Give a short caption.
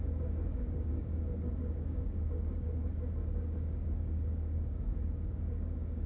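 Steady low road rumble of a car driving along at an even speed: tyre and engine noise with no change in pitch or level.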